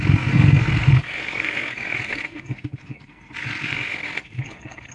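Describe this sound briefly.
A soapy kitchen sponge scrubbing a wool sneaker's upper in irregular rasping strokes, with a few louder bursts.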